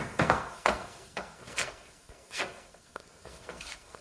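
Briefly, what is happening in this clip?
Light knocks and clunks of handling.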